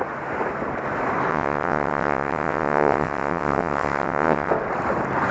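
Wind buffeting the microphone in a steady rush, with choppy water lapping and splashing against a kayak hull in small irregular slaps.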